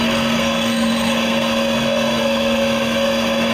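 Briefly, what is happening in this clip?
Homemade tool grinder running with a 100 mm, 180-grit diamond cup wheel, grinding the cutting edges of a countersink held in a collet: a steady motor hum with a whine.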